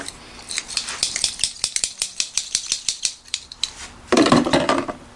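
A quick run of sharp plastic clicks, about five or six a second, as the plastic jug of rust remover is handled at its cap, followed by a short rustling burst near the end.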